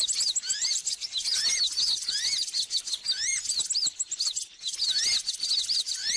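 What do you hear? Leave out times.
Bird-trapping lure call.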